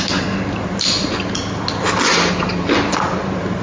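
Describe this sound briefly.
Eating sounds from a bowl of sundae gukbap: a wooden spoon and chopsticks clicking and scraping against an earthenware pot at irregular intervals, along with slurping of soup and chewing.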